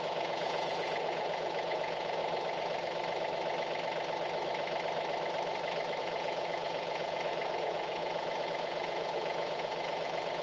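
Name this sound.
tractor engine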